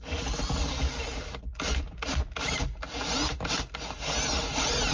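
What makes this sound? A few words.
drill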